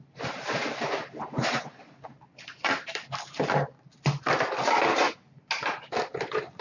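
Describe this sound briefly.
A cardboard box of 2013-14 Panini Titanium hockey cards being torn open and handled by hand.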